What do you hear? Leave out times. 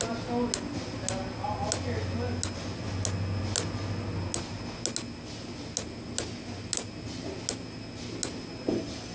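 Industry Nine Hydra freehub body ratcheting as it is turned by hand.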